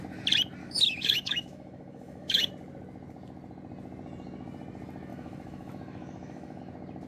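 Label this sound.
budgerigar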